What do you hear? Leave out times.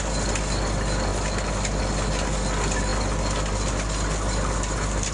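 Shrimp trawler's diesel engine running steadily: a low, even drone with a constant rush of noise over it.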